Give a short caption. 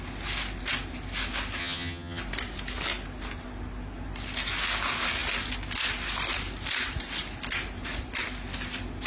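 Paper banknotes rustling and snapping as hands gather and stack loose bills on a hard floor: irregular crisp clicks and flicks.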